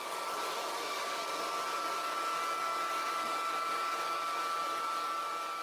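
Steady fan-like rushing noise with a steady mid-pitched tone and a faint low hum, swelling slightly after about a second and fading out near the end.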